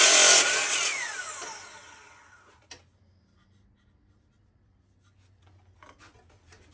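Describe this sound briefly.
Kobalt sliding miter saw finishing a cut through a wooden board.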